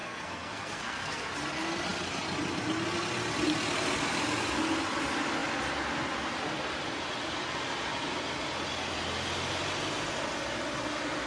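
Night road traffic: a motor vehicle passes, its engine swelling to loudest about one and a half to five and a half seconds in, then settling into a steady traffic rumble.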